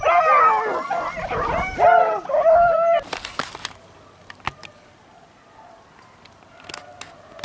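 Rabbit dogs baying in several bending, drawn-out calls as they take up the chase of a freshly jumped rabbit. The baying stops about three seconds in with a short rustling burst, leaving a few faint clicks and rustles.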